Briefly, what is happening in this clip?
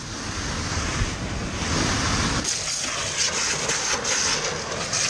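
Firefighting water jet from a lance sprayed into a burning building.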